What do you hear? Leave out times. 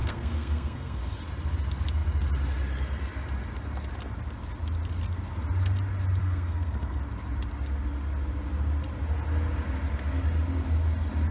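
A low, steady rumble with scattered light clicks and scrapes of a screwdriver working the T25 screw that holds a crankshaft position sensor in the gearbox housing.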